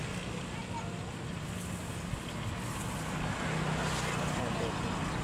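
Street traffic with a steady low engine hum, and faint voices in the background.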